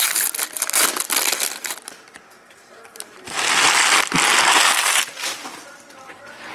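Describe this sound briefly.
Foil trading-card pack wrappers being torn open and crinkled by hand in irregular bursts.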